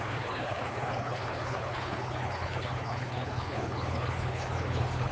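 John Deere tractor's diesel engine running steadily under load as it pulls a five-furrow plough through the soil. From about halfway through, a series of short, high-pitched bird chirps sounds over it.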